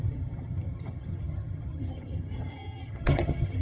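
A fast-pitch softball smacking into the catcher's mitt with one sharp pop near the end, the pitch called a ball. Faint voices and low wind rumble run underneath.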